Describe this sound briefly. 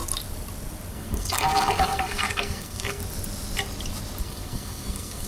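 Water poured from a paper cup into a ceramic-lined pot.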